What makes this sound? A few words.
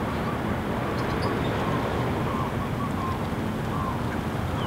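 birds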